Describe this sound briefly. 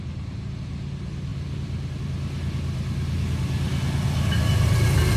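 Diesel locomotives of a CSX double-stack container freight train approaching, their engine rumble growing steadily louder.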